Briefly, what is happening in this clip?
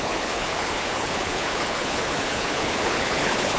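Rough storm surf breaking and washing in around the wooden pilings of an ocean pier: a steady, unbroken rushing of water with no single wave crash standing out.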